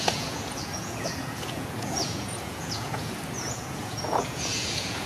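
Small birds chirping with short, high, sweeping calls, repeated throughout over a steady outdoor hiss. A couple of faint ticks come near the start and about two-thirds of the way through.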